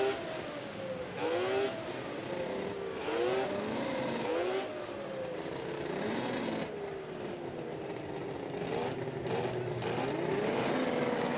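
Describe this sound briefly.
Snowmobile engines revving up and down.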